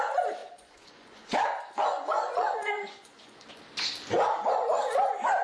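A dog barking and yipping in short clustered runs, with a sharp first bark about one and a half seconds in and another run of barks starting about four seconds in.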